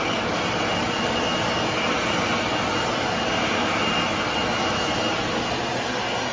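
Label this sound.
hand dryer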